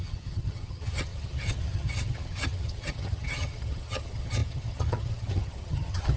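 Knife scraping and peeling the skin off cassava roots: short irregular scrapes and clicks, about two or three a second. A dull thump near the end.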